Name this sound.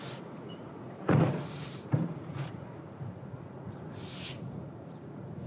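door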